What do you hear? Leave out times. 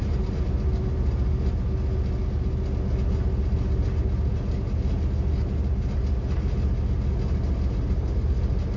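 Steady low rumble of a V/Line N class diesel locomotive running at speed along the track, its engine drone mixed with the sound of wheels on the rails.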